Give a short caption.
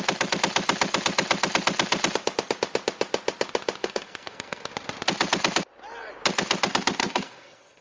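M2 Browning .50 caliber heavy machine gun firing from a Humvee mount in long bursts of rapid, evenly spaced shots, about ten bursts with short pauses between them; some bursts are quieter than others.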